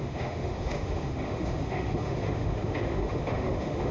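Stockholm metro train running: a steady rumble with faint regular clicks about twice a second.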